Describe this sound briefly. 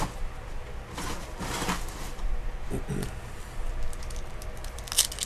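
Wrapper of a pack of baseball trading cards being torn open and crinkled by hand, in several short rustling bursts.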